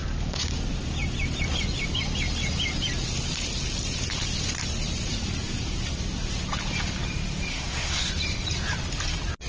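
Open-air field ambience with a steady low rumble, over which a bird gives a quick run of about nine short chirps about one and a half seconds in. A few sharp clicks come through as well.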